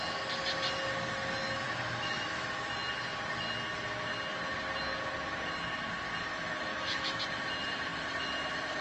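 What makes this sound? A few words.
model train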